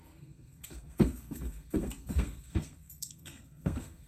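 Irregular soft clicks and knocks of wooden chopsticks and a plastic takeout sushi tray being handled as a piece of sushi is picked up, starting about a second in.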